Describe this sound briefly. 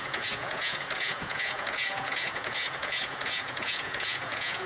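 Ratcheting wrench clicking as a suspension bolt is run down and tightened. A few scattered clicks come first.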